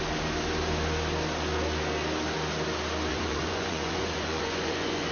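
Steady rushing roar of the Großarler Ache torrent plunging as a waterfall through a narrow rock gorge, with a low rumble underneath.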